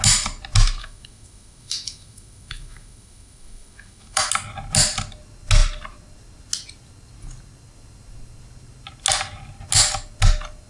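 Keycaps being pried off a Redragon Kumara K552 mechanical keyboard with blue clicky switches using a wire keycap puller: three groups of two or three sharp plastic snaps and clicks, about four to five seconds apart, as each cap comes loose.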